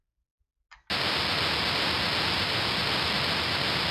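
Steady hiss of a noisy voice recording. It cuts to dead silence for about the first second, then comes back loud and even.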